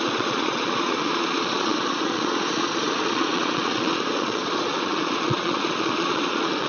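Steady even hiss of background noise with a thin high-pitched whine running through it.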